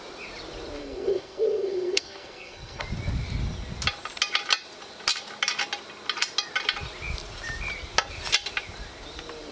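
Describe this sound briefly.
Scattered sharp metal clicks and knocks as the chair's steel frame tubes, bolts and Allen key are handled and fitted together, with birds calling in the background.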